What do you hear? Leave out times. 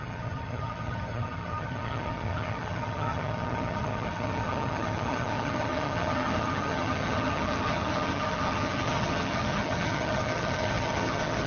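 A freight train's two diesel-electric locomotives, a TCDD DE33000-class unit leading a DE24000-class unit, approach with a steady engine drone.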